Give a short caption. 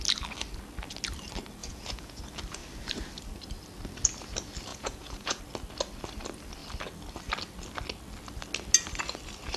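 Close-miked chewing and biting while eating mushroom salad on lettuce and pelmeni dumplings: irregular wet mouth clicks and soft crunches throughout, with a few sharper clicks standing out.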